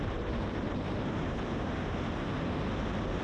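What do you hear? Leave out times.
Steady wind rushing over the microphone of a moving motorcycle, with the engine running underneath.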